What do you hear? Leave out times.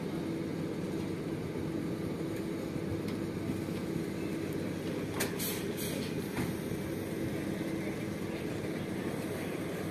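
Steady drone of a turboprop airliner engine running on the apron, with a constant hum and no change in pitch.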